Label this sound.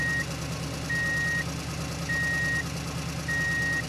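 reversing alarm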